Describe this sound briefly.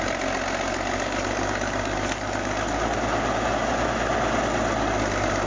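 Caterpillar D8 crawler bulldozer's diesel engine running steadily as the dozer pushes into trees and brush, a dense low drone.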